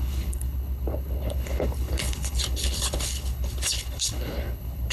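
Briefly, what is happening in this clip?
Makeup palette packaging being handled and torn open: scattered rips, crinkles and small plastic clicks.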